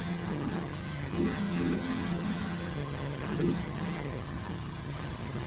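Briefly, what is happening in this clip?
Single-cylinder adventure motorcycle engine running on a rough trail.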